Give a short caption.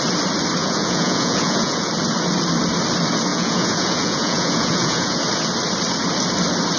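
Steady rain, an even hiss of falling water with no single drops, thunder or other events standing out.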